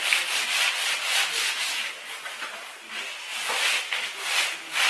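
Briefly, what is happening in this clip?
Cloth rag rubbed back and forth over a wooden board freshly coated with water-based acrylic lacquer, blotting off the excess. It makes a series of irregular rubbing strokes.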